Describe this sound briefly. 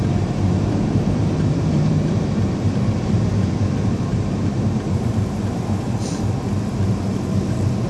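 Engine and road noise heard from inside a moving vehicle.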